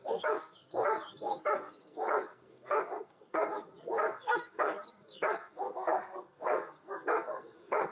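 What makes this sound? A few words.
dog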